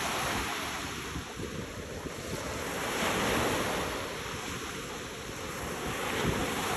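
Ocean waves washing onto a beach, a continuous surf hiss that swells to its loudest about halfway through and again near the end. Wind buffets the microphone with a ragged low rumble.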